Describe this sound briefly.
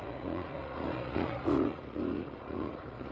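Dirt bike engine recorded on board while riding a rough trail.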